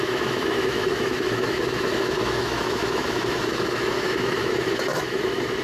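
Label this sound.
kitchen noise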